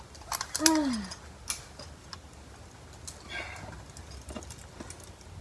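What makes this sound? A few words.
clicks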